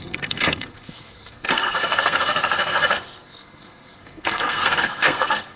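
A car's starter cranking the engine in two tries, one of about a second and a half and a shorter one ending in a sharp click, without the engine catching: the car will not start. Crickets chirp steadily throughout.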